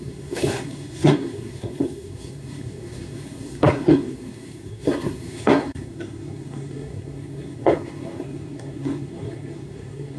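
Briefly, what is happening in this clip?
Dough being rolled out and handled on a hard worktop.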